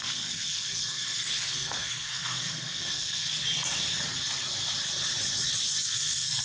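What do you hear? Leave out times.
Steady high-pitched insect chorus, a continuous drone, with a few faint short clicks and rustles.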